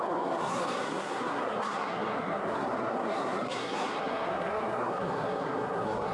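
Ice hockey play in a rink: skates scraping on the ice and sticks clacking over a steady hall noise, with two sharp knocks about one and a half and three and a half seconds in.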